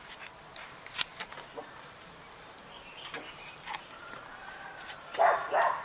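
Scattered light taps and clicks of cardboard packs being handled and set down on a wooden table. Near the end comes a brief voice-like call, the loudest sound.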